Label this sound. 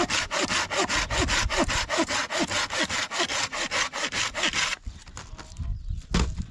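saw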